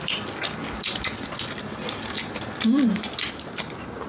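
Close-miked crunching and chewing of crispy air-fried lechon kawali (pork belly with crackling skin), a run of irregular sharp crunches, with a short hummed "mm" about three seconds in.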